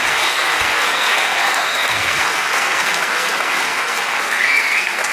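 Theatre audience applauding steadily, with a few thin high whistles over the clapping, which eases off a little near the end.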